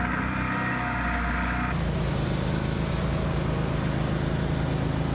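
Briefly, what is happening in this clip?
Zero-turn riding mower engines running steadily while mowing.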